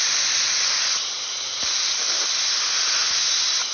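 A steady, low hiss with no words, with a slight dip in level a little over a second in and a faint click just before two seconds.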